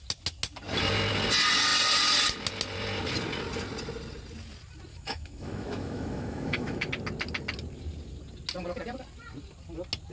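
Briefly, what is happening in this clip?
Hand hammer striking a red-hot golok blade on an anvil, forging it.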